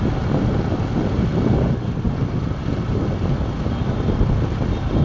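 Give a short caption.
Motorcycle engine running, heard from the rider's seat, amid city traffic and road noise.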